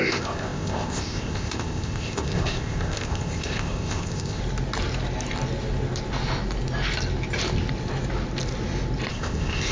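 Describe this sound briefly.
Close-up eating sounds: chewing and slurping of black bean noodles, with light clicks of chopsticks and a fork against plates, over a steady low room hum.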